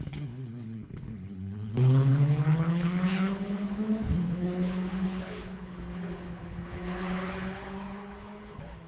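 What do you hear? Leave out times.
Rally cars running flat out on a special stage, engine revs rising and falling through gear changes as they come past.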